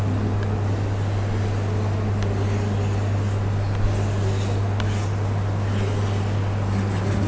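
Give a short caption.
Chalk scribbling on a blackboard in many short repeated strokes as a drawing is coloured in, over a steady low hum.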